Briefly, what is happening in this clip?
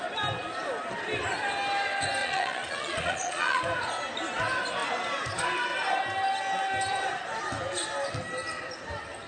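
Basketball dribbling on a hardwood gym floor, with irregular thumps through the play, under steady crowd chatter and shouting in a large gym.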